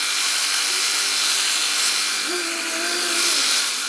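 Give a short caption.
A benchtop belt sander running steadily with a wooden end piece held against the belt.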